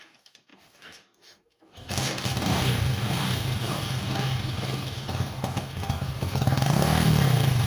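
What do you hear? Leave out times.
A few faint clicks.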